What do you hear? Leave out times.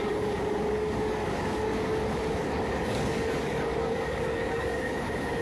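Traction motors of a CPTM Série 4400 electric multiple unit whining, the pitch rising steadily as the train picks up speed, over the steady running noise of the wheels on the rails.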